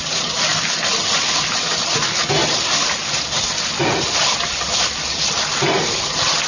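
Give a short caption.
Plastic-gloved hand tossing and squeezing a Thai salad of shredded vegetables, peanuts and pickled pork in an aluminium pot: steady wet rustling and crinkling.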